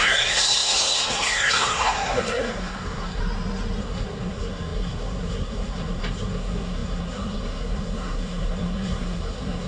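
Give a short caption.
Electric compound miter saw making one short cut through a wooden board.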